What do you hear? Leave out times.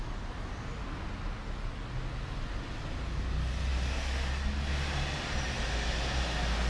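A road vehicle driving past on the street.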